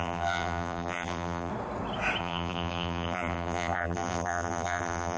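Distant animal calls repeating about once a second, with birdsong around them: a quick trill about two seconds in, and a high steady tone joining about four seconds in.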